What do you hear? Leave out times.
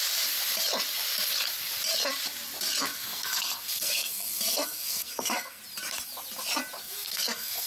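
Chopped onion, tomato and ground spices sizzling in hot mustard oil in a metal kadai while a metal spatula stirs and scrapes them.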